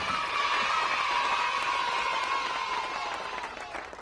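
A crowd of children cheering together, starting suddenly and tapering off near the end.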